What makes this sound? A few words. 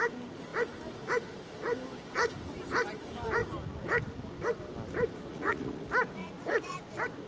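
dog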